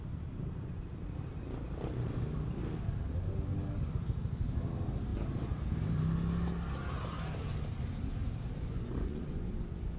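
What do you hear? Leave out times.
Busy road traffic passing close by.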